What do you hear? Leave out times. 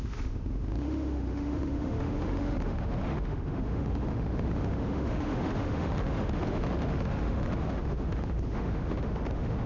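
BMW HP2's boxer-twin motorcycle engine running under changing throttle, heard from on the bike with heavy wind buffeting on the microphone.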